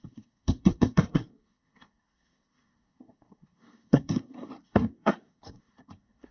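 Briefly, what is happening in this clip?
Sharp knocks as the drill press spindle and its new bearings are tapped down into the quill, with the quill standing on a wooden block.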